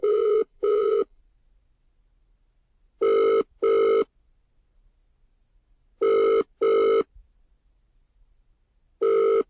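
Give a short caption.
Telephone ringing in a double-ring pattern.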